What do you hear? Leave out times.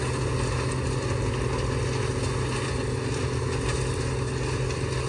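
CLAAS Mega 204 combine harvester running steadily while harvesting dry feed corn, a continuous engine drone mixed with the noise of its machinery.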